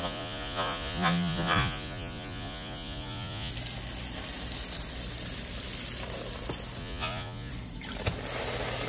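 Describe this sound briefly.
Fry bake dough frying in hot oil in a stainless steel skillet.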